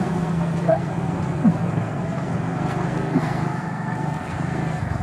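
Honda CD 70's small single-cylinder four-stroke engine running steadily at low speed as the motorcycle rides slowly through a left turn.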